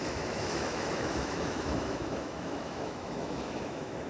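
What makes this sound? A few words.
ocean waves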